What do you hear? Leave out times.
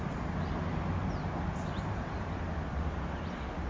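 Outdoor ambience.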